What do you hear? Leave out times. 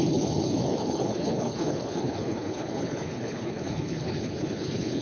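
Stormy sea surf.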